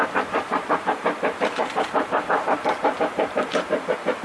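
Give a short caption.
Vale of Rheidol narrow-gauge steam locomotive chuffing.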